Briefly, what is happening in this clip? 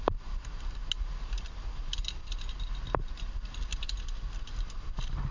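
Metal climbing gear clinking on a harness: carabiners and cams jingling.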